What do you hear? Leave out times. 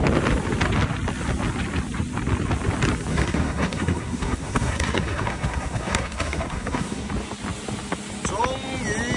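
Boat engine running under way, with water rushing past the hull and wind on the microphone.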